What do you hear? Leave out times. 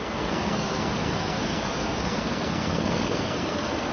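Steady street traffic noise: an even rush from idling and passing vehicles.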